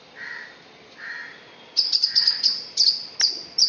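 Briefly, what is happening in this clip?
Outdoor ambience.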